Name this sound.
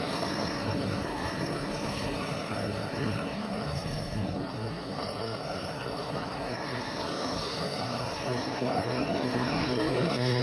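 airplane engine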